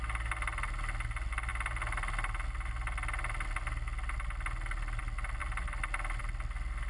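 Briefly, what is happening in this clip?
31 hp Mud Buddy Hyperdrive surface-drive mud motor running steadily, pushing a jon boat along at cruising speed with water rushing past the hull.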